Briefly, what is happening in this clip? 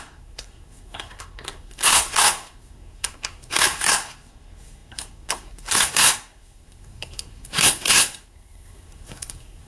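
Hercules 20V cordless drill-driver run in about eight separate bursts, backing out screws.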